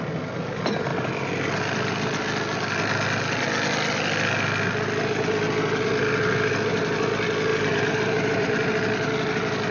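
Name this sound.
outboard motor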